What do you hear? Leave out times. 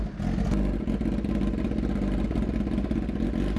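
Kawasaki ZX10R inline-four engine with an SC-Project exhaust idling with a steady rumble.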